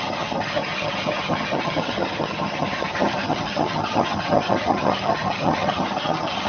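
Handheld gas torch flame hissing steadily over wet acrylic paint to pop air bubbles, then shut off with a sharp click near the end.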